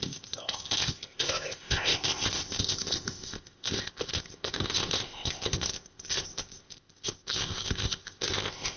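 Close, irregular rustling and crinkling in quick bursts, like material being handled right next to the microphone.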